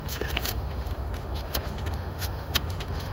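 Knife cutting into black willow bark and peeling a strip off the trunk: faint scattered crackles and small snaps.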